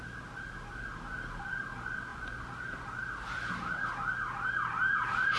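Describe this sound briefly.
An emergency vehicle siren growing louder.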